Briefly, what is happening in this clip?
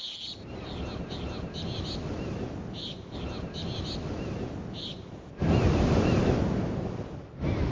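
Birds chirping in quick repeated calls, with the rush of ocean surf building beneath them.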